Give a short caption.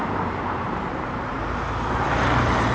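City street traffic: a steady rumble with several cars passing one after another.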